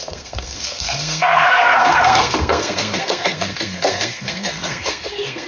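Dog eating from a stainless-steel bowl: repeated small clinks and clicks of the bowl. About one and a half seconds in there is a much louder pitched sound lasting about a second.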